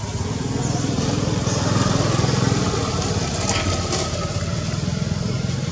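Engine of a passing motor vehicle, a low hum that swells about one and a half seconds in and then fades.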